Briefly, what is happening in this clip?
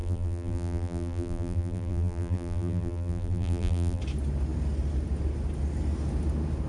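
Cabin noise of a VW T4 Transporter van on the move: a steady low engine drone and road noise, with a few short rattles standing out.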